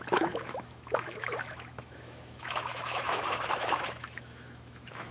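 Lake water splashing as a smallmouth bass is released by hand at the shoreline: two short splashes, then a longer, louder stretch of splashing from about two and a half seconds in.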